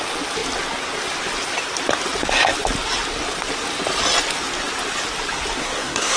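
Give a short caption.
Curry sauce simmering and bubbling steadily in a clay pot, with scattered sharp knocks and clinks from a spatula and ingredients going in.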